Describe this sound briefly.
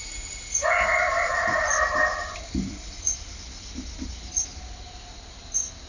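Marker-on-whiteboard drawing: scattered short knocks and taps as the pen strikes and drags across the board, with insects chirping steadily in the background.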